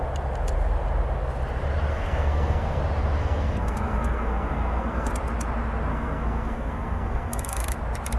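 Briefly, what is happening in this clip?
Steady outdoor background noise with a low rumble, like wind on the microphone and distant traffic.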